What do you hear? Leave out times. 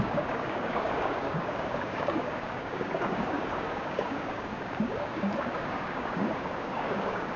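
Small waves on a nearly calm sea lapping faintly against shoreline rocks.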